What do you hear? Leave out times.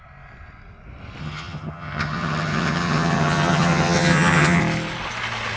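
Rally car at full speed passing by on a stage.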